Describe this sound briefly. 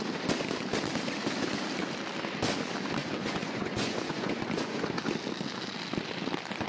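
A dense fireworks barrage: continuous rapid bangs and crackling from many shells bursting at once.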